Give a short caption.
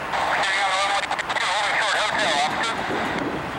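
Air traffic control radio chatter heard over a scanner: a distorted, narrow-sounding voice coming and going in stretches over a steady hiss.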